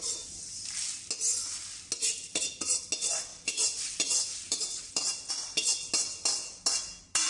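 Metal slotted spatula scraping roasted dried red chillies and toor dal out of a metal wok (kadai) onto a steel plate: repeated scrapes and clinks of metal on metal, about three a second.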